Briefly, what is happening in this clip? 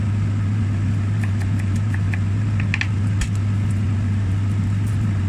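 A steady low hum runs throughout, with faint scattered clicks and light rustles of garlic and onion being peeled by hand with a small knife over a plastic cutting board.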